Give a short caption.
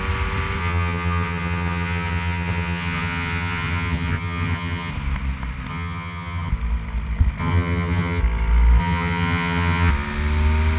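Racing kart engine running hard on track, its note climbing on the straights and dropping as it slows for the corners, several times over.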